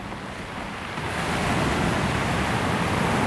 南田村, Daren Township - Sound of the waves
Sound of the waves, Circular stone coast
Zoom H2n MS +XY
Daren Township, 台26線, 5 September 2014